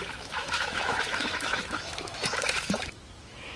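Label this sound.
water splashing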